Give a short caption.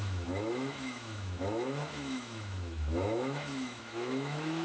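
Suzuki Karimun Kotak's engine revved while the car stands still, heard at the tailpipe through a stainless NDK aftermarket muffler and a newly fitted NDK resonator.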